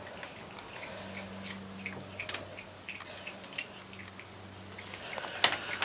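An animal chewing and gnawing a chicken leg: faint, irregular small clicks and wet crunches, with a couple of louder clicks near the end. A low steady hum runs underneath.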